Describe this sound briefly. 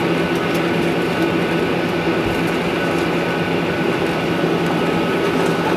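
Jet airliner's turbofan engines running at low taxi power, heard inside the cabin next to the wing: a steady roar with a low hum and a thin held whine.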